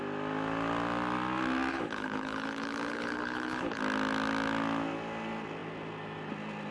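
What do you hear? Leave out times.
KTM 690 Duke R's single-cylinder engine, breathing through an Akrapovic slip-on with the cat removed, accelerating hard through the gears with quick-shifted upshifts: the pitch climbs and drops a step at each shift.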